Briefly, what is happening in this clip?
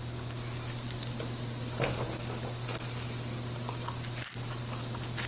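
Chinchilla nibbling and chewing a goji berry held in its front paws.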